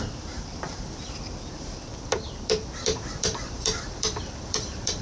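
Evenly spaced metallic clicks, about two and a half a second, beginning a little over one and a half seconds in: a ratchet wrench being worked on the carriage-lock bolt.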